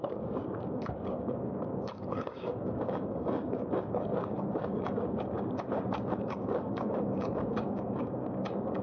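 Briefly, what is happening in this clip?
Close-miked eating: a person chewing and biting food with many small wet clicks and crunches.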